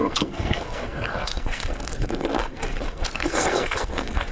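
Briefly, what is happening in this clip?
Close-miked chewing of crispy breaded fried chicken: irregular crunching bites mixed with wet mouth sounds.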